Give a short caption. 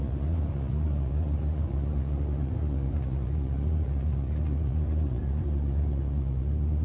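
Cessna 172's four-cylinder piston engine and propeller droning at reduced power, heard from inside the cabin during landing.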